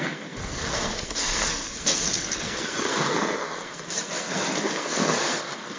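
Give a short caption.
Sea waves breaking and washing on a shingle beach.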